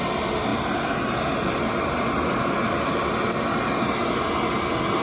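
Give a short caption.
Steady, even hiss of a test noise signal, pink noise, played through a loudspeaker as the stimulus for an RTA frequency-response measurement of a measurement microphone.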